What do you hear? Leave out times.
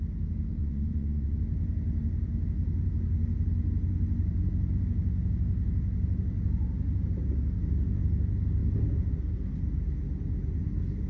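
Steady low rumble of a moving vehicle.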